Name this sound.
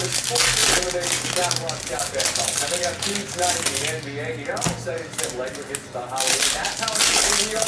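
foil wrapper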